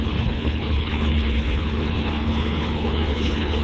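Ship's diesel engines running steadily: a loud low rumble with a constant hum.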